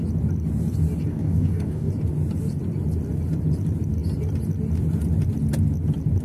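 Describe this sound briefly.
Steady low rumble of a car driving, its engine and road noise heard from inside the cabin.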